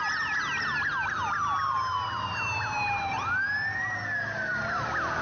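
Several police motorcycle sirens sounding together: a slow wail rising and falling over a few seconds, overlapped by a fast yelp sweeping up and down several times a second. A low engine rumble runs beneath.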